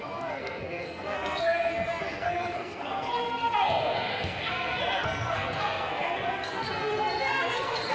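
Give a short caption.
Basketball bouncing on a hardwood gym floor, a few separate thuds, under steady spectator chatter in a large, echoing gym.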